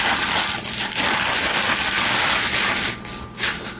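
Plastic bread bags crinkling and rustling as loaves are handled and packed into a plastic carrier bag, briefly quieter a little past three seconds in.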